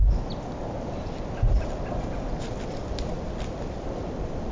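A sharp knock with a low thump right at the start, then the steady rush of woods ambience and wind on the microphone, with a few faint, short bird chirps.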